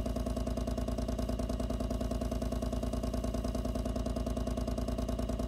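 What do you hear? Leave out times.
Electric water pump running steadily, a constant low hum, picked up by a microphone placed inside the pump's box.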